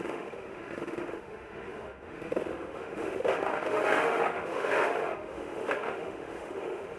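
Beyblade Burst Tempest Dragon spinning top whirring and scraping across the floor of a plastic Beyblade stadium as it travels out to the rim. It gets louder in the middle with a few sharp clicks, and fades near the end as the top winds down.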